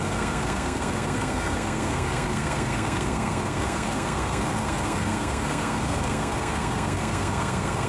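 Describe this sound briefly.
Four Suzuki 200 hp outboard motors running steadily at speed, pushing a fast passenger boat. It is a loud, unbroken engine drone made of several steady tones, over the rush of the churning wake.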